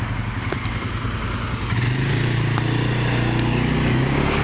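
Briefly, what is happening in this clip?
Kymco MXU 300 ATV's single-cylinder four-stroke engine running while it is ridden, revving up and easing off several times.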